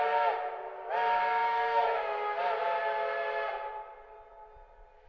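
Narrow-gauge steam locomotive's whistle sounding twice, a short blast and then a long one, several tones together, each sliding up slightly as it opens. It fades away with the tones lingering near the end.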